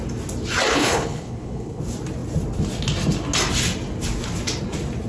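Thin plastic sheeting rustling and crinkling as it is handled and pressed against a wall, with a short louder rustle about half a second in and a sharp click a little past halfway.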